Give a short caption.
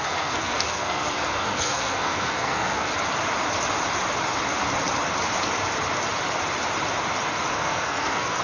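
Steady rain falling on a wet concrete yard, puddles and garden shrubs, an even, continuous hiss with a small tick or two of heavier drops.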